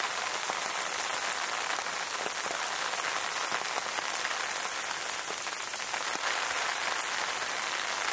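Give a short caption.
Steady rain falling, an even hiss made of many small drop ticks.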